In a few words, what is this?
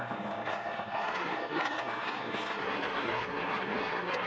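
jet aircraft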